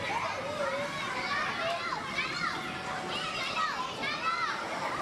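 Many children shouting and squealing at once, their high voices rising and falling in pitch.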